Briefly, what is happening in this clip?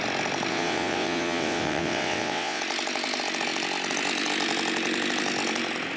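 Gas chainsaw bucking logs at high revs.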